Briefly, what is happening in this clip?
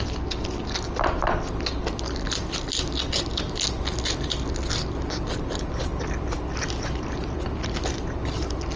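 A person eating close to the microphone: chewing and crunching crisp food.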